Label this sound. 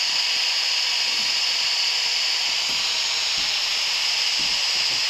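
hiss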